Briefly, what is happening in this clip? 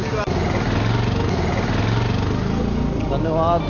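Street traffic.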